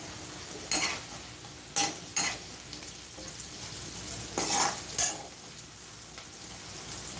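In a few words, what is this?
spatula stirring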